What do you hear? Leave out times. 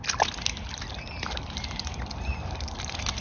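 Mute swans and their cygnets dabbling in the shallows.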